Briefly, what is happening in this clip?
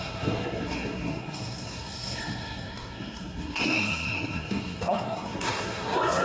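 Badminton play in a large echoing hall: sharp, irregular knocks of rackets striking a shuttlecock and feet on the court, with players talking.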